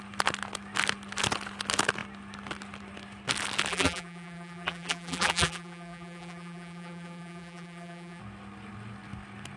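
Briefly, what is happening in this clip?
Plastic mailer bag and clear plastic wrappers crinkling as they are handled and cut open with scissors, in several bursts of rustling. A steady low hum runs underneath.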